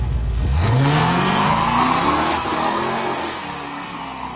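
Car engine revving hard as the car accelerates away, its note climbing steadily for about three seconds, then growing fainter as it moves off.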